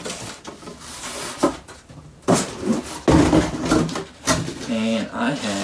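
Cardboard boxes being handled and lifted out of a larger cardboard shipping box: scraping and rubbing, with a few sharp knocks, the loudest about three seconds in.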